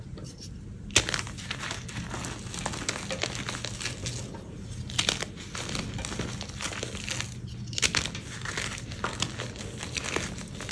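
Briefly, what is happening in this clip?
Blocks of gym chalk crushed and crumbled by hand.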